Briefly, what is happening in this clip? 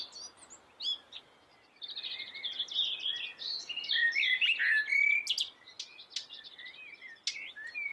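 Male common blackbird singing.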